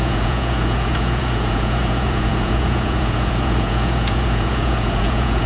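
A steady low hum with a few faint scattered ticks.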